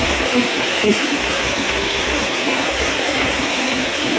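Steady rush of water from a rocky river and waterfall, with two brief faint sounds a second or so in.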